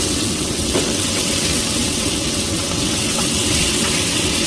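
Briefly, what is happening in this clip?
Steady hiss from a hot wok on a lit gas burner as a whole fish is put in to fry.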